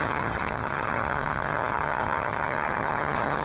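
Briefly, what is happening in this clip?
Excavator's diesel engine running steadily as its demolition grapple works at a wood-frame house.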